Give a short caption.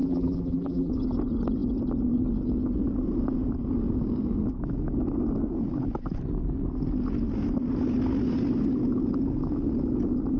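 Steady rumble of wind buffeting and road noise on a camera mounted on a moving bicycle, with a faint high whine over it.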